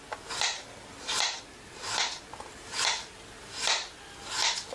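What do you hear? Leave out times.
Kitchen knife slicing a potato on a plastic cutting board.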